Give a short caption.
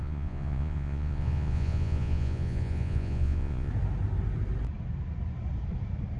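Engine and road noise inside the cab of a GAZelle Next van moving slowly in heavy traffic: a steady low rumble.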